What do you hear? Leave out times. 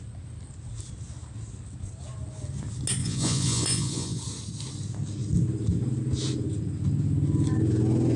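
A vehicle passing by, a rumble that swells slowly to a peak and fades away, with a few sharp clicks before and after it.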